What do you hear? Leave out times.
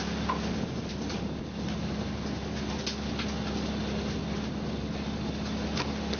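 Fishing boat's engine running steadily, a constant low drone, with a handful of sharp knocks and clatters on board at irregular moments.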